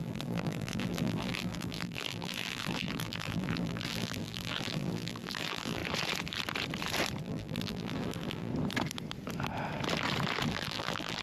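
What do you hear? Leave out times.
Plastic packaging crinkling and rustling in several bursts as it is pulled off corn cobs. Under it a wood campfire crackles with sharp scattered pops.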